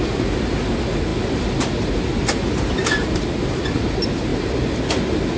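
Steady low rumble of packing-warehouse machinery, with a few light clicks and knocks as mailers and cardboard are handled on the packing bench.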